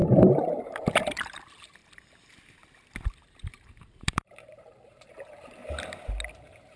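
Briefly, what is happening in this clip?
Muffled pool water heard through a GoPro's waterproof housing.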